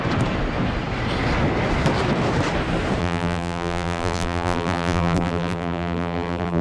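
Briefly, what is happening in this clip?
Explosive demolition of reinforced concrete chimney stacks: a long, loud rumble of toppling and collapsing concrete, with many sharp cracks from the blasts and breaking concrete.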